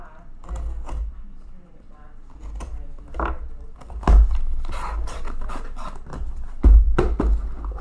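A cardboard shipping case being torn open and handled: packing tape tearing and cardboard flaps scraping and rustling, with two sharp knocks about four and six and a half seconds in as the boxes inside are shifted.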